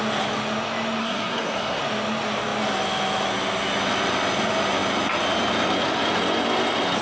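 Steady hum of an idling vehicle engine, with a single sharp click about five seconds in.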